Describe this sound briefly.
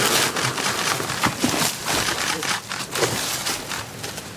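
Cloth rustling and scraping against rock in irregular bursts as a person squeezes through a narrow gap between boulders.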